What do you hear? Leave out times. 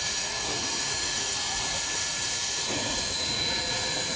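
Steady hiss and rushing noise of a standing steam locomotive slowly turning on a turntable, with a thin high whine held steadily on top.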